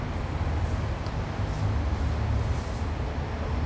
Milano, Italia - WLD. macao, the new center of art and culture
20 July 2012, ~19:00